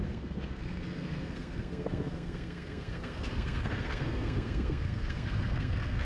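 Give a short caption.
Wind buffeting the microphone of a mountain biker riding downhill on a dirt trail, over the steady noise of the tyres and scattered knocks and rattles of the bike over bumps.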